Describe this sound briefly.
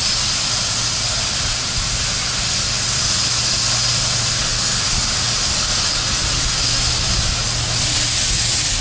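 Steam locomotive U 29.101 Krutwig venting steam low on its side.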